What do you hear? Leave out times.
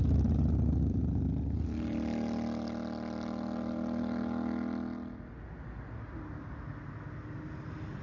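Several motorcycle engines riding past one after another, pulling away with rising revs, the sound changing abruptly at cuts.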